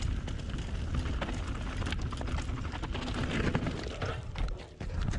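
Mountain bike ridden fast down a rough forest trail, heard from a camera on the bike or rider: wind rushing over the microphone and the low rumble of tyres on dirt, with a running clatter of the bike over roots and rocks. The sound turns choppier with a few sharp knocks near the end as the trail gets steeper and rockier.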